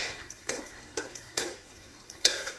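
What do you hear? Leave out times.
Chicken curry simmering in a metal kadai with faint bubbling.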